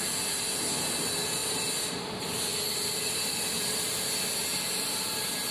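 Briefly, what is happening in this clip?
Steady workshop machinery noise: a continuous hum with a high whine over hiss. The highest hiss drops out briefly several times.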